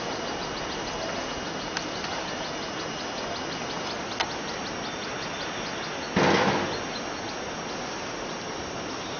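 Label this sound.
ambience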